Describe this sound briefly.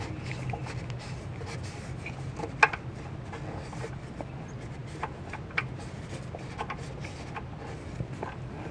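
Shop rag rubbing and wiping inside a throttle body bore, cleaning out carbon gunk, with scattered light clicks.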